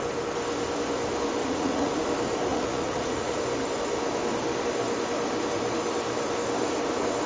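Southern Fan Co. Tara ceiling fan running steadily, a constant hum over an even rush of noise.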